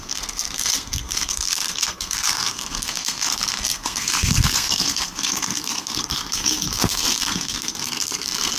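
Plastic packaging and bubble wrap crinkling continuously as hands open small sachets of jewellery, with a couple of soft knocks from handling about four and a half and seven seconds in.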